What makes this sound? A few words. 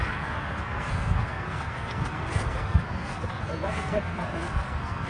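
voices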